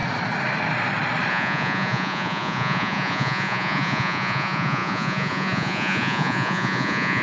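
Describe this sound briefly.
Restored 1950s oil-fired Steamaster steam cleaner running with a steady low hum from its burner fan and pump, while high-pressure steam hisses from a hand-held wand nozzle.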